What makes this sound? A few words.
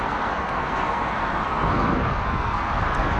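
road traffic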